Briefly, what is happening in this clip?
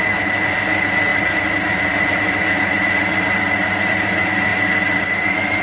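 Paramount BLC-1016 metal lathe running with a steady hum while a high-speed-steel boring bar cuts dry inside the workpiece under power feed.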